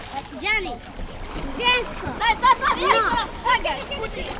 Children playing and swimming in the small port of the Island of Rava, Croatia